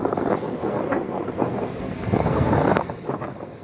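An old bicycle rattling as it coasts fast downhill, with wind rushing over the phone microphone; the rush eases off about two and a half seconds in.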